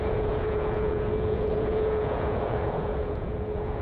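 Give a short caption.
Jet airliner's engines running as it passes: a steady rumble with a whining tone that sinks slowly in pitch.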